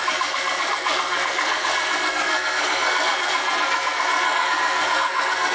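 Small metal lathe running steadily while a carbide single-point cutter is fed into a spinning thin steel paint-tin lid, cutting out a hole.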